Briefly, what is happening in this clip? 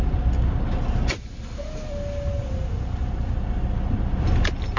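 Semi-truck diesel engine running with a steady low rumble, heard from inside the cab during a blind-side back into a dock.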